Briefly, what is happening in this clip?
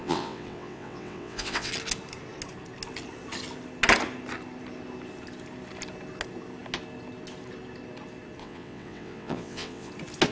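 Scattered light clicks and knocks of a salmon being handled and scraped as it is gutted, over a faint steady hum.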